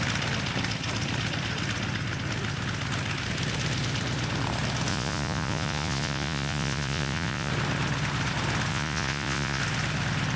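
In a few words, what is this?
aircraft engine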